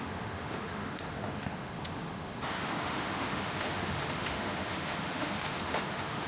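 Steady rain hiss with a few sharp drips ticking, the rain growing louder about two and a half seconds in, and a low rumble of thunder rising near the end.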